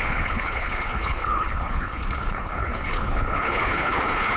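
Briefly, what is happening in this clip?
Choppy sea water sloshing and lapping around a camera held at the waterline, with wind rumbling on the microphone.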